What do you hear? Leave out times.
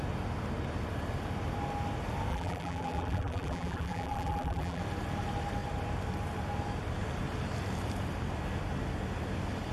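Steady low engine drone with a constant wash of water and wind noise, heard from a boat on the water.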